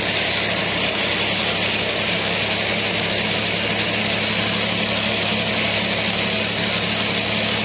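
Tractor engine running steadily while driving a PTO-powered rotavator whose blades churn the soil: one even mechanical drone.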